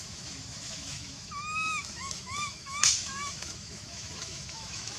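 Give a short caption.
A baby macaque crying in short, arching high-pitched coos.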